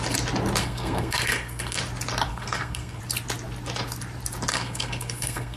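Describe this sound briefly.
Yorkshire terrier eating dry kibble from a plastic bowl: faint, irregular crunches and clicks of chewing.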